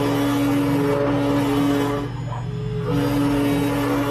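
Genmitsu PROVerXL 4030 V2 CNC router V-carving plywood: the spindle runs with a steady hum while the stepper motors whine, the whine changing pitch as the axes move and dropping back briefly a little past halfway through.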